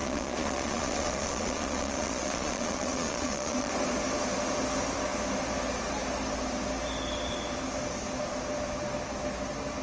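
Frecciarossa ETR 500 high-speed electric train departing, a steady loud run with a constant hum, easing slightly as it pulls away. A brief high-pitched squeal comes about two-thirds of the way through.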